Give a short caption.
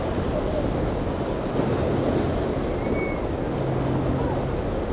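Waves and surf washing steadily, with wind on the microphone and a low hum of boat engines running in the distance.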